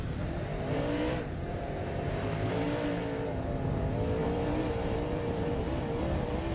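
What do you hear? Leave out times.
Open wheel modified dirt race car's engine heard from inside the cockpit at racing speed, its pitch wavering and rising and falling as the driver gets off and back on the throttle.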